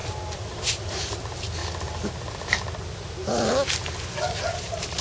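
Five-week-old puppies playing with a plush toy on grass: soft rustling and a few clicks, then a short puppy vocalization about three seconds in, and fainter brief ones near the end.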